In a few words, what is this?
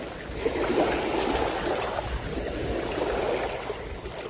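ocean waves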